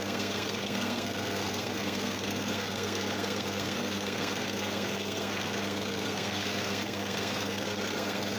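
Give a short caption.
Homemade wood lathe running: its electric motor hums steadily while a hand chisel held against the spinning wooden workpiece cuts into it, a dense continuous noise over the hum.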